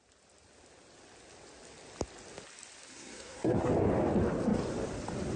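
Steady rain of a thunderstorm fading in, then a sudden loud crack of thunder a little before three and a half seconds in, rumbling on heavily.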